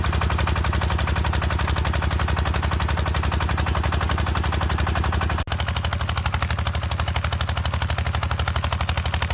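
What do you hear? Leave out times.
Single-cylinder engine of a walk-behind rotary tiller running steadily under load as its tines churn the soil, a loud, rapid, even chatter of exhaust beats.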